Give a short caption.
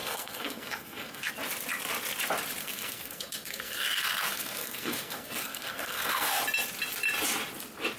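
Ice being bitten, cracked and crunched close to the mouth: a thin bowl-shaped shell of frozen ice breaking into pieces, with irregular sharp cracks and crunches throughout.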